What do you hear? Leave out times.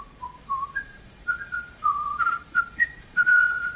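A man whistling a slow tune through pursed lips: single clear notes, some held and some sliding up into pitch, in short phrases with brief pauses between them.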